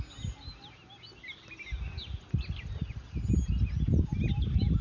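Several birds chirping and calling, with a thin high whistle falling in pitch at the start and again about three seconds in. Wind rumbles on the microphone, easing about a second in and gusting up again from about three and a half seconds.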